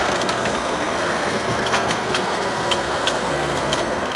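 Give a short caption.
Freight train of covered hopper cars rolling past at close range: a steady rumble of steel wheels on the rails.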